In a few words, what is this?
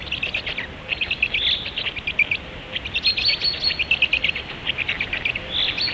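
songbird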